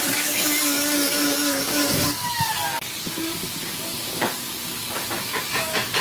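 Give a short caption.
Electric hand planer running on a round log.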